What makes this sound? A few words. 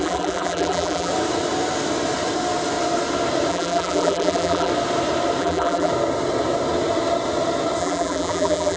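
jet engine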